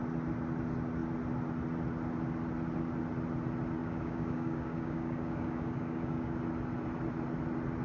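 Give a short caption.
Cabin noise of a Boeing 737-800 airliner in flight: the steady roar of its CFM56 turbofan engines and rushing air, with two steady low hums running through it.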